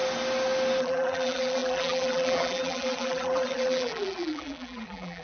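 Shop vacuum running to suck wood chips out of a freshly cut pocket, its motor at a steady hum. About three and a half seconds in it is switched off and winds down, its pitch falling away.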